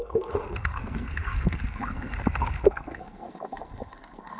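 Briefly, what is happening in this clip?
Muffled underwater sound from a camera held below the surface while snorkeling: water sloshing and gurgling, with many small clicks and crackles throughout.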